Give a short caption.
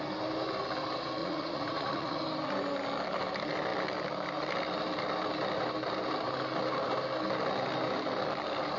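Electric hand mixer running steadily at its highest speed, its beaters whirring through a thin egg-and-sugar batter in a plastic bowl.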